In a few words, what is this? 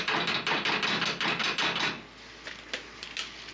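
fuel tank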